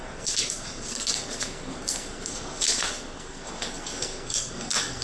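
Small clicks and rustles of a motorcycle's wiring harness being handled: wires and plastic connectors pulled and worked apart by hand, a few sharp snaps scattered through, the loudest about three seconds in.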